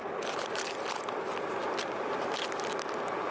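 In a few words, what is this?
hex keys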